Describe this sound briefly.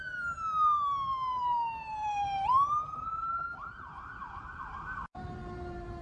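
Emergency vehicle sirens wailing.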